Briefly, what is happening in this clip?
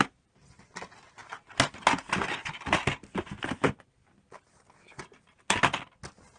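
Plastic DVD and Blu-ray cases being flipped through in a plastic storage drawer: clusters of sharp clacks and knocks as the cases hit and slide against each other, with rustling between them.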